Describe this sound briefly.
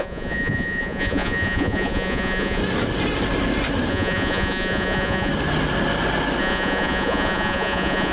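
Steady low rumble of a passenger train running, heard from inside the carriage.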